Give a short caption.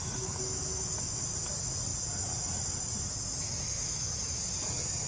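Steady, high-pitched chorus of insects, rising and easing slowly.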